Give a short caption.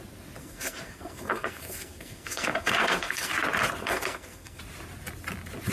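Paper rustling as the large pages of a paper doll book are turned and slid over one another by hand. A few light handling sounds come first.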